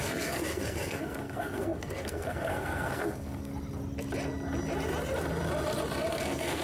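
Small electric motors and gear drives of 1/10-scale RC crawler trucks whining steadily as the trucks crawl along a leaf-covered trail.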